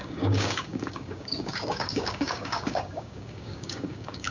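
Close-up mouth sounds of a person chewing smoked turkey leg meat: soft, wet and quiet. Near the end come a few small sharp clicks as a hot sauce bottle is opened.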